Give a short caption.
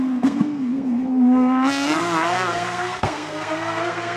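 Rally cars passing at speed on a tarmac stage, engines held at high revs with the pitch climbing and stepping down through gear changes. Two separate passes, each cut off abruptly.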